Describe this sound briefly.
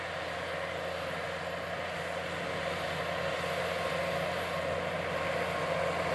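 New Holland TG210 tractor's diesel engine running steadily under load as it pulls a field tillage tool.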